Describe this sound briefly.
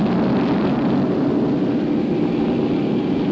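Early open-wheel race car engines running flat out at speed, a steady droning.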